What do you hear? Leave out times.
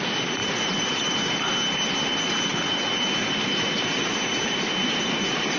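Steady rush of flowing river water, with a thin, steady high-pitched tone above it and a few faint ticks.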